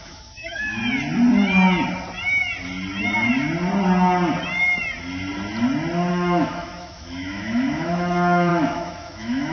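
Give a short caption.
Llama humming over and over.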